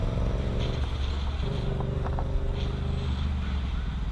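Motorcycle engine running steadily under light throttle while filtering slowly through traffic, with road and wind noise; its note shifts about one and a half seconds in.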